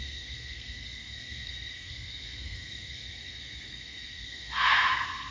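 An unidentified animal gives one harsh, hissing call lasting about a second, starting suddenly a little after four seconds in and trailing off.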